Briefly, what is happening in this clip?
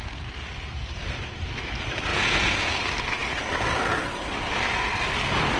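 Wind buffeting the microphone at downhill speed over the rolling of freebord wheels on asphalt.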